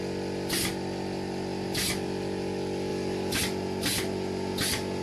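Pneumatic nail gun firing into the wooden bed of a miniature truck: five short sharp shots, each with a burst of air, at uneven intervals. A steady motor hum runs under them.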